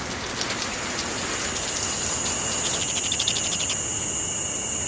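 Rain falling, with scattered drop ticks. From about two seconds in a steady high-pitched tone joins it, with a fast trill of pulses for about a second near the three-second mark.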